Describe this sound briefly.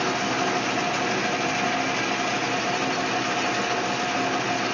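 Metal lathe running steadily, with an even whine that holds one pitch throughout.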